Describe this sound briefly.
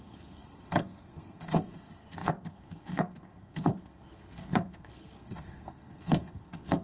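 Kitchen knife chopping garlic cloves on a cutting board.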